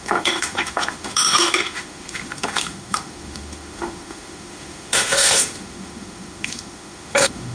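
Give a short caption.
A metal ladle clinking, with irregular sharp knocks, against a ceramic bowl as chicken feet and dark broth are ladled in.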